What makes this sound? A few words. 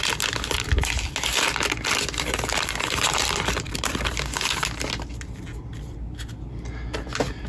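card pack wrapper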